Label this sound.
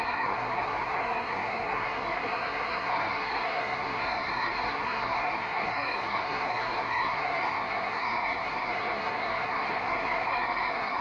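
diesel train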